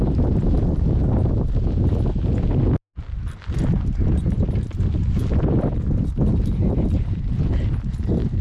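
Running footfalls on a wet tarmac lane under heavy wind noise on the microphone, with a steady running rhythm. The sound cuts out for an instant about three seconds in. Near the end there is a short, high voiced sound that rises and falls.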